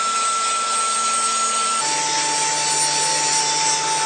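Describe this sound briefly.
Table saw running and cutting grooves along the bottom edges of drawer sides, to take a 1/4 inch hardboard bottom.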